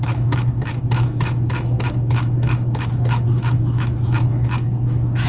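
Computer mouse scroll wheel clicking notch by notch, about four clicks a second, as a document is scrolled, over a low steady hum. The clicks stop about five seconds in and give way to a brief rustle.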